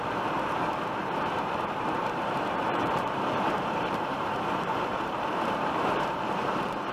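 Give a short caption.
Steady road and tyre noise heard inside a car cruising at highway speed, with a faint steady whine running through it.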